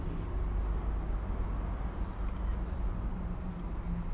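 City traffic noise from a busy road: a steady low rumble of bus, minibus and car engines.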